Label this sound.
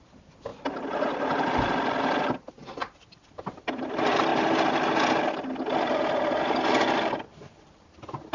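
sewing machine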